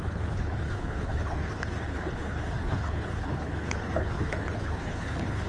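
Steady wind rumble on the microphone and water washing around a small boat at sea, with a few faint sharp ticks.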